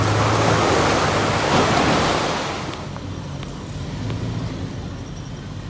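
Pickup truck churning out of a mud hole: muddy water splashing and sloshing around the tyres with the engine running. The splashing is loud for about three seconds, then drops away to a quieter low engine hum.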